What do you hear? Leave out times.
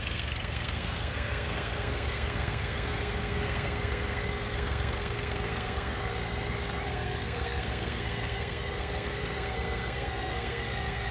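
Farmtrac 6060 tractor's diesel engine running steadily under heavy load as it pulls two disc harrows through the soil.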